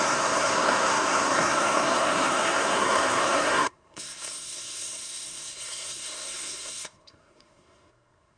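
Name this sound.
gas torch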